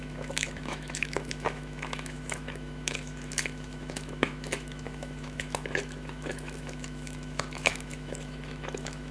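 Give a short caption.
Close-miked eating: someone gnawing and chewing chicken meat off the bone, a dense run of wet smacks and clicks of the lips and mouth. A steady low hum runs underneath.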